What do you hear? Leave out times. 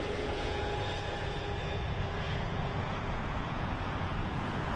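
Boeing 777-200LR on final approach passing low overhead, its GE90 turbofan engines sounding as a loud, steady jet roar.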